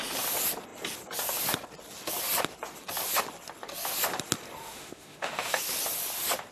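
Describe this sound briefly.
Steel brush swept repeatedly along a cross-country ski's base.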